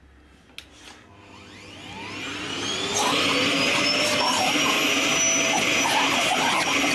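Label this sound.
vacuum cleaner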